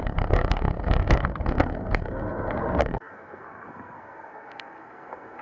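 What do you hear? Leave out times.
Loud wind buffeting and road rattle on a bicycle-mounted camera while riding, with many sharp knocks from the road surface.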